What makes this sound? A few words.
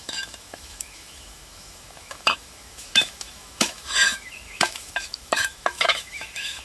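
fish scrubbing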